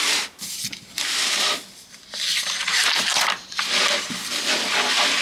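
Sketchbook paper being turned and smoothed flat by hand: rustling and rubbing in several strokes, loudest about three seconds in.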